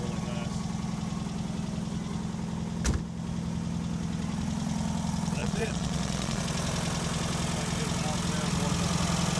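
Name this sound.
car engine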